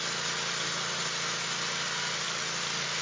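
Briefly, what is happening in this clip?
Gas engine of a Wood-Mizer LT15 Go portable bandsaw mill running steadily.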